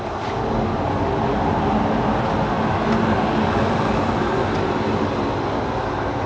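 Steady engine drone with a low hum running under it, a little louder after about half a second in.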